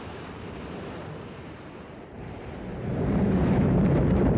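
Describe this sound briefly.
Rocket engines firing at liftoff.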